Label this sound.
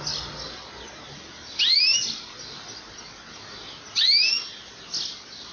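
canary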